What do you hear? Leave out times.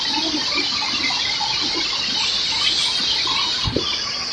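Tropical forest ambience.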